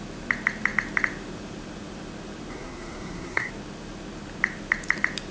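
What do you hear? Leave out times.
Key-press clicks from the Samsung Galaxy S3's on-screen keyboard as account details are typed in: about seventeen short, light clicks in irregular bursts, over faint room tone.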